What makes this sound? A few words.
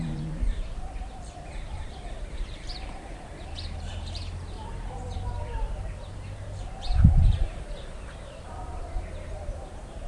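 birds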